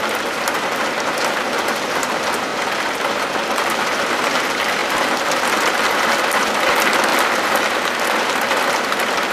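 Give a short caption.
Steady rain on window glass.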